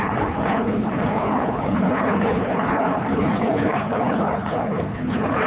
延平路一段546巷7弄, Hsinchu City - sound of birds and Fighters
sound of birds, Fighters take off, Dog sounds, Zoom H2n MS+XY
Hsinchu City, Taiwan, 15 September